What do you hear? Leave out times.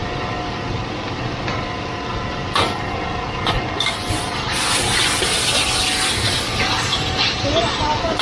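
Flat rice noodles stir-fried in a large wok: a metal spatula scrapes and knocks against the wok, with bursts of sizzling hiss.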